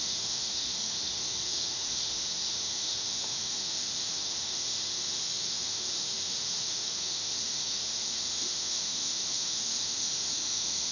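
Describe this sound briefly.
Steady, high-pitched drone of an insect chorus that holds level throughout, with no heron call.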